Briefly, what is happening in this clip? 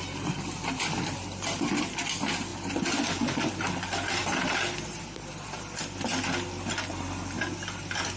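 JCB 3DX backhoe loader's diesel engine running steadily while its backhoe bucket digs into soil, with irregular knocks and scrapes as the bucket works.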